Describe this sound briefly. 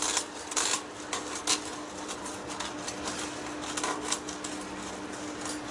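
Irregular metallic clinks and knocks over a steady machine hum.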